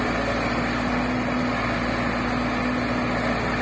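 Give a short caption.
Diesel engines of hydraulic excavators running steadily under work, the nearest a JCB excavator mounted on a pontoon barge, with an even, unchanging engine hum.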